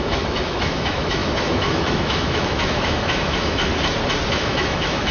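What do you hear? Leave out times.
Coal-fired steam boiler at work.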